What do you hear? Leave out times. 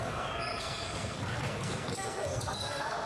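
Basketball game sounds echoing in a large indoor hall: a basketball bouncing on the wooden court, many short high-pitched sneaker squeaks, and a steady mix of indistinct voices from players and people at the sideline.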